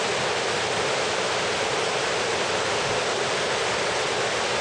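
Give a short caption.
Steady rush of a shallow river running over stony rapids.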